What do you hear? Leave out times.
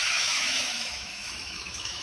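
Running noise of a model JR 313 series 3000 electric train on its track.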